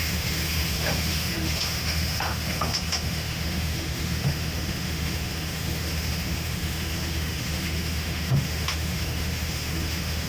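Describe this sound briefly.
Food sizzling as it fries in a pan, with a steady low hum underneath and a few light clinks of utensils.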